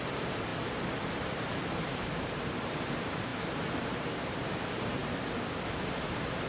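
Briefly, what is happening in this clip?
A tiered waterfall cascading over rock ledges into a pool: a steady, unbroken rush of water.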